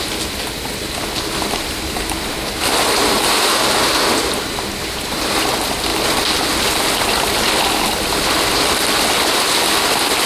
Rain Interior ambience
Interior ambience during rainstorm with pelting rain on window. Some distant thunder rumbles.